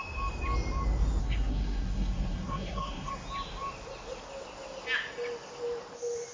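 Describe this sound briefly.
Tropical rainforest ambience with several birds calling: a run of short repeated notes, a long thin whistle and scattered chirps.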